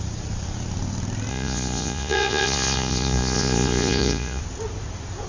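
Road traffic: a steady vehicle engine rumble, with a car horn honking twice in quick succession about halfway through.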